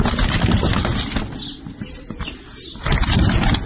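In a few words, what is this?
pigeon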